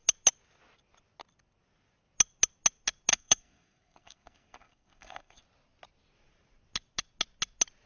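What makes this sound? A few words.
hand trowel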